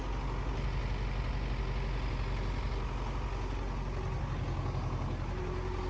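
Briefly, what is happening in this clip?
ZMAJ 170RM combine harvesting corn with a six-row Geringhoff Rota Disc header.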